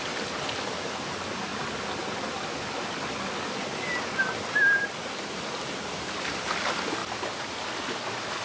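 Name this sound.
stream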